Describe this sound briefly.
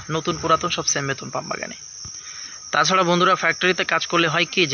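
Steady high-pitched drone of insects.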